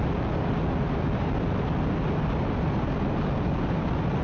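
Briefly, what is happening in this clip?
Unlimited hydroplane's Lycoming T55 turbine engine running steadily and loudly, heard from on board the boat as a dense, unbroken rush of engine, wind and water noise with a faint high whine over it.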